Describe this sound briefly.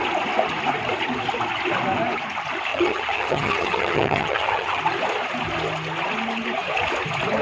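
Steady rush of flood water flowing through a concrete chamber, with splashing as a bamboo-framed hand net is pushed and lifted through it.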